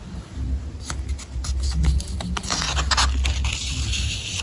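Soft rustle of the paper pages of a heavily worn 1953 comic book being handled and turned, with a few light clicks; the rustle is strongest in the second half.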